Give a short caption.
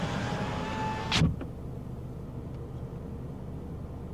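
Car power window working, heard from inside the cabin.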